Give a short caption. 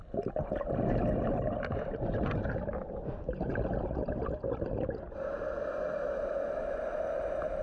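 Scuba diver breathing through a regulator underwater.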